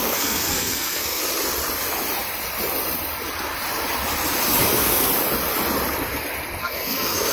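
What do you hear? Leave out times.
Small Black Sea waves breaking and washing up a pebble beach.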